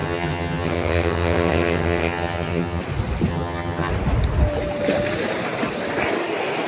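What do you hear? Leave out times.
Wind buffeting the microphone in gusts over a steady wash of open water.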